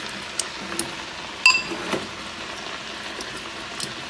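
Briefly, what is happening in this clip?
Metal fork clinking and tapping against a ceramic bowl while breaking up soft boiled potatoes.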